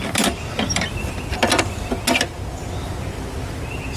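Green metal ammo can being shut and its lid latch clamped down: a few sharp metal clicks and clanks, the loudest about half a second in, as the can is sealed up.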